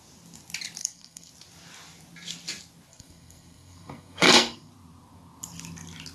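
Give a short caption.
Slime and clear glue squeezed out of a plastic piping bag and a squeeze bottle onto foam beads: scattered small crackles and squelches.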